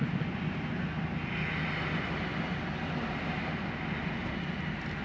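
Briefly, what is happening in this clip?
Vehicle engine idling steadily with a low hum, heard from inside the cab.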